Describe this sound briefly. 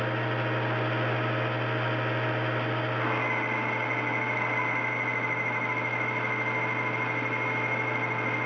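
Metal lathe running at about 800 RPM with a steady low hum while its turning tool, on power feed, takes a roughing cut along a 416 stainless steel bar.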